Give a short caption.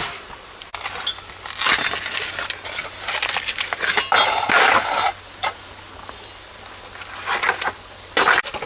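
A knife chopping and splitting bamboo.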